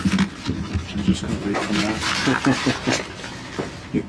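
Low murmured voices off the microphone, with shuffling, paper rustling and a few soft knocks at a lectern as people move around it.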